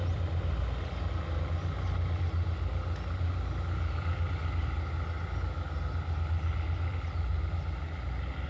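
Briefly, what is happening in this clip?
Diesel commuter train pulling away, its low engine rumble fading slowly as it draws off down the line.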